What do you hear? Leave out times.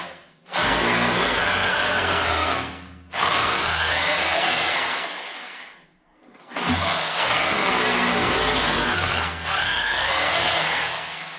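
Hammer drill boring anchor holes into a concrete slab.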